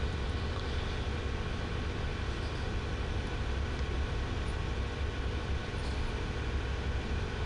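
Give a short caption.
Steady low rumble with a constant, unchanging machine-like hum.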